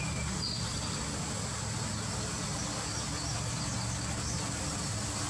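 Outdoor background: a steady low rumble with a few faint, short, high chirps.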